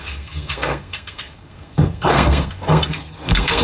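A few short knocks and scraping sounds of objects being handled and moved on a workbench, starting about halfway in after a quiet first half, one of them with a low thump.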